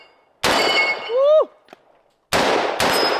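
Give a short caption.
5.56 semi-automatic AR-style rifle (Daniel Defense DD4 RIII) firing.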